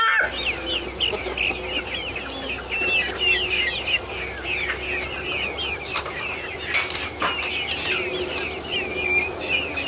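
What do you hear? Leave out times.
A poultry flock clucking and chirping, a steady chatter of short high calls.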